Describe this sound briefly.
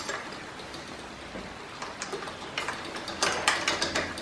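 Small metal clicks and scrapes of an Allen key turning the short bolts of the clamps that hold the filter module to its head, coming in irregular clusters.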